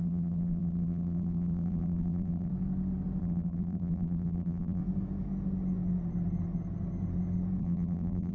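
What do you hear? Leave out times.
Polaris RZR 900 side-by-side's engine running under throttle while driving a dirt trail.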